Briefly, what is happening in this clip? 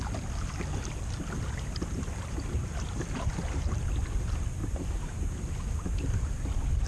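Wind rumbling steadily on the microphone, with scattered faint ticks and taps around a kayak on calm water.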